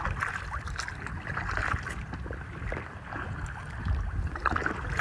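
Kayak paddle strokes in calm sea water: irregular splashing and dripping from the paddle blades and water lapping at the hull, over a low wind rumble on the microphone.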